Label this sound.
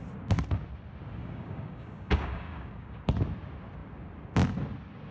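fireworks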